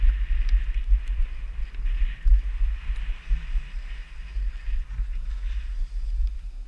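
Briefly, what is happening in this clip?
Wind rumbling on a worn GoPro's microphone while skiing downhill.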